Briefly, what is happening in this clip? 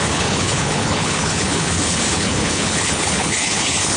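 Double-stack intermodal freight train rolling past: steel wheels rumbling and clicking along the rails, with brief high-pitched wheel squeal on the curve.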